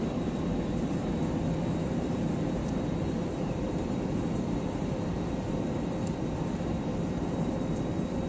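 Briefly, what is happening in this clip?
Jet airliner cabin noise on final approach: a steady, loud drone of the engines and rushing air heard from inside the cabin.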